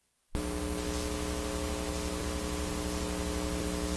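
Steady mains hum with tape hiss from a VHS tape playing back its blank lead-in, switching on suddenly under half a second in.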